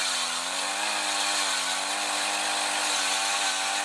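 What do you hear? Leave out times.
Gas-powered ice auger's small engine running at full throttle as its spiral bit drills down through the ice.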